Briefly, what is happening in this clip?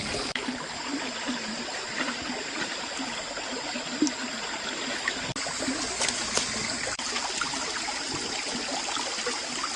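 Running water trickling and flowing.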